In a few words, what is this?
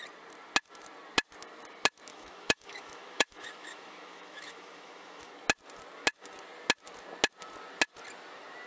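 gunshot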